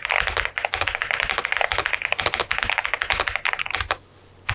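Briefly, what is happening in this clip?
Typing on a MonsGeek M1 V3 mechanical keyboard with AKKO V3 Piano Pro switches: fast runs of key clicks in several bursts, broken by short pauses.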